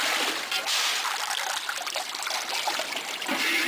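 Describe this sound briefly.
Water churning and splashing as rainbow trout thrash at the surface while feeding, with a few sharper splashes standing out now and then.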